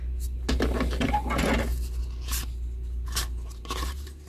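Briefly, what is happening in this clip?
Sheets of patterned paper and cardstock being handled and shuffled over a paper trimmer: a string of short paper rustles and light taps.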